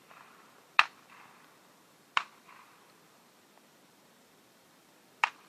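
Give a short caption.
Shotgun shots from other stands on a clay shooting ground.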